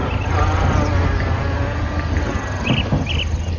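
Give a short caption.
A small hatchback car's engine running as it drives slowly across grass and stops.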